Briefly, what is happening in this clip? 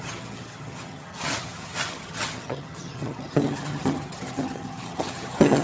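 Plastic wrapping rustling and crinkling inside a cardboard box as it is unpacked by hand, with the box knocking and scraping on the table.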